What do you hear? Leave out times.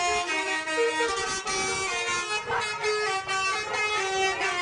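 Indonesian bus 'telolet' multi-tone air horn playing a quick tune, the notes stepping up and down without a break.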